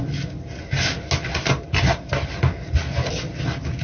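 Hands squeezing and rubbing a crumbly ground almond and peanut filling in a plastic bowl, working in orange blossom water: faint, irregular soft rustling.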